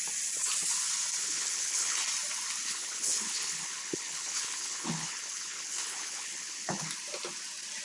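Chana dal vada batter deep-frying in hot oil, a steady sizzling hiss with scattered crackling pops.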